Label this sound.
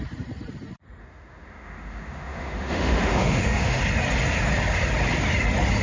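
train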